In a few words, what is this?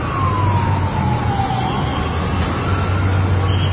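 siren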